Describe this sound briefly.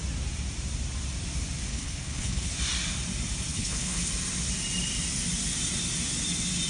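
NYC subway garbage train of R32 cars and R127 refuse cars rumbling along the elevated track.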